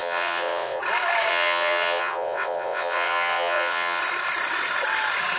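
Radio-controlled excavator's small electric motors and gearboxes whining as the boom and bucket move, the pitch gliding up and down, over a steady high hiss.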